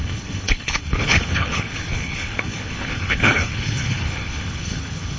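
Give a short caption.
Wind buffeting the microphone in flight under a paraglider: a steady low rush, with scattered sharp snaps and clicks.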